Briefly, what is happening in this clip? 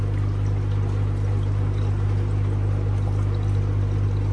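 Water poured from a plastic jug into a pond pump's pipework to reprime the airlocked pump, over a steady low hum from running equipment.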